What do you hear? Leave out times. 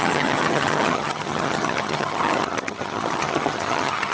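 Cars of a miniature ride-on railway rattling and clicking along the track, heard from aboard: a steady clatter of small wheels on rail.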